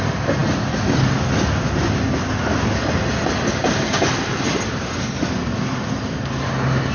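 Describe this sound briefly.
Double-stack intermodal container train passing, with its freight cars' steel wheels running steadily on the rails.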